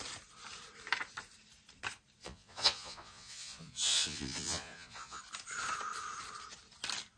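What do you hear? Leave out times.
Paper and cardstock pieces being handled and moved about on a work surface.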